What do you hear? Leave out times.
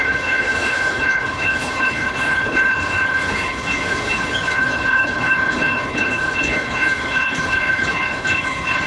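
Freight train boxcars rolling past with steady wheel rumble and clatter on the rails, over a continuous high ringing tone from the grade-crossing warning bell.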